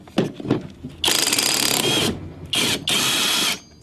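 Cordless 24-volt impact tool hammering in two bursts of about a second each as it loosens a lawn mower's blade bolt, after a few light clicks as the socket is fitted. A short metallic clink follows near the end.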